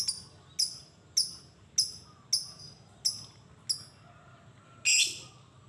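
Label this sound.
lovebird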